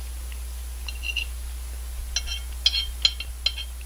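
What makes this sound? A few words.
spoon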